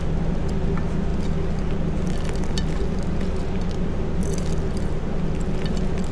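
Hands crushing and crumbling reformed gym chalk chunks and powder: a scatter of small dry crunches and crackles, thickest around the middle, over a steady low hum of background noise.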